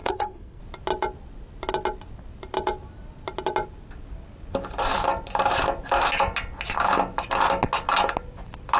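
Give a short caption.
A sequence of close contact-microphone recordings of objects being handled.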